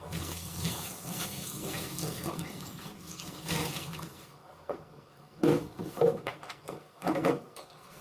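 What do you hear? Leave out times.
Kitchen tap running into a stainless steel sink in spells as dishes are rinsed under it.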